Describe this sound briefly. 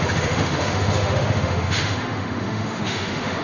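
A vehicle engine running steadily with a low rumble.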